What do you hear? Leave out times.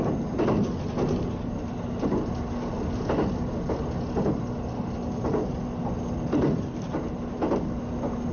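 JR Kyushu 783 series electric multiple unit running between stations, heard from inside the leading car.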